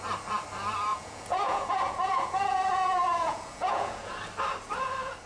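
Recorded laughter from a laughing sailor automaton: a loud, high, cackling laugh in rising and falling hoots, with one long drawn-out laugh about one and a half seconds in.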